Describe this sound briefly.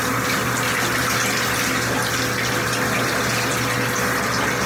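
Handheld bathtub shower sprayer running steadily, its water spraying onto a German Shepherd's coat and splashing into the tub.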